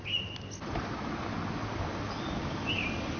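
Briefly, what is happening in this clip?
Street ambience.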